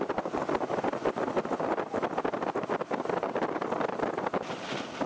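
Strong wind buffeting the microphone in loud, irregular gusts, mixed with the road noise of a moving vehicle.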